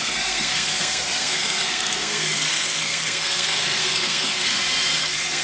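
Roomba 650 robot vacuum running on the ramp: a steady whir of its vacuum motor and brushes at an even level.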